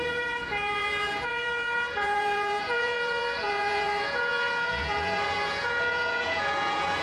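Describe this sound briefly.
Several fire engine two-tone sirens sounding at once, their hi-lo notes overlapping.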